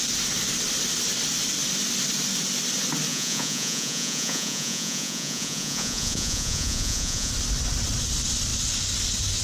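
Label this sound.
grilling meat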